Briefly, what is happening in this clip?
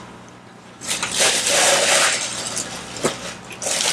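Clear plastic bag of expanded clay pebbles crinkling and the pebbles clattering as they are scooped out and packed into a plastic net pot by gloved hands, in irregular bursts of handling noise.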